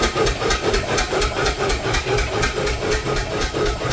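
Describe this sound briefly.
Restored vertical steam engine running on compressed air.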